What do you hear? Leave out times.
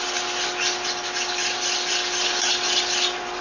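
Butter-and-flour roux being stirred with a metal utensil in a stainless steel saucepan, with faint irregular scrapes against the pan. A steady hum from the induction cooktop runs underneath.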